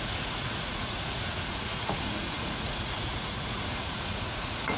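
Mung bean-filled dough balls frying in hot oil in a pan: a steady sizzle with small crackles.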